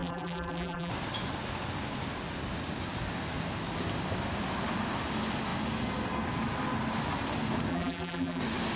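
Street sweeper running along the curb: an engine hum under a steady rushing hiss from its brooms, slowly growing louder as it approaches, with passing traffic.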